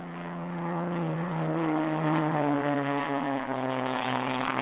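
F1 Rocket homebuilt airplane's piston engine and propeller droning as it flies low past, growing louder about a second in, with the pitch sliding steadily down as it goes by.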